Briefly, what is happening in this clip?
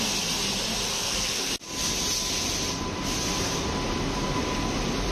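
Electric-hauled passenger train rolling past close by along the platform: a steady, dense rumble and rush of wheels and coaches, with a faint steady whine.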